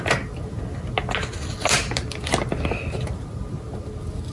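A few light clicks and taps from sticker sheets and planner supplies being handled on a table, with one sharper click about two seconds in.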